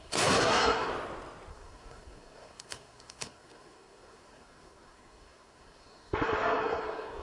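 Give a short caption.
Colt 1860 Army .44 percussion revolver firing black-powder paper cartridges.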